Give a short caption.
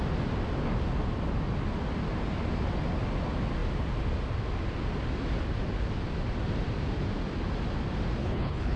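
A car driving, recorded on a car-mounted camera's microphone: steady wind noise over the car's road and engine noise, heaviest in the low end.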